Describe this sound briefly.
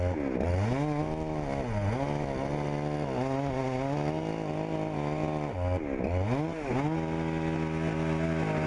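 Gas chainsaw engine running continuously, its tone wavering.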